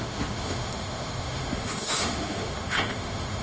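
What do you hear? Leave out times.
Steel tube pieces being handled on a steel welding table.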